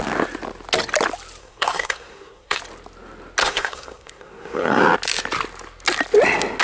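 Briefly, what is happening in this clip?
Tip-up line being hauled up by hand out of an ice hole with a burbot on it: irregular rustling and scraping with many sharp clicks and some water sloshing.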